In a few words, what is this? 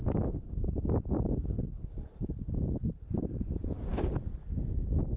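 wind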